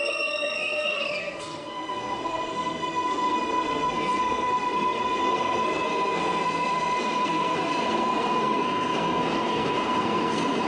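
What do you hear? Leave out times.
R188 subway train running slowly along the platform, with a steady high-pitched whine.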